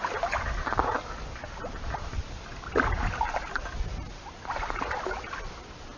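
A large hooked carp splashing and thrashing at the water's surface beside a landing net, in about three bursts, as it fights against being netted.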